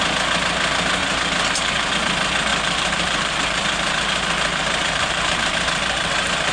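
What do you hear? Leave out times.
Compact tractor engine running steadily while its PTO drives the hydraulic pump that works a three-point-hitch backhoe digging soil.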